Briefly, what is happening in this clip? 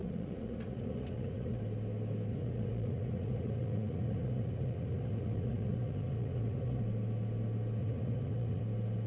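Saab 340's General Electric CT7 turboprop spooling up during engine start, heard in the cockpit.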